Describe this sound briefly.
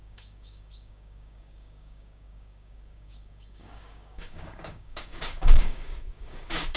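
Hands and metal tweezers handling small photo-etched brass parts on a cutting mat.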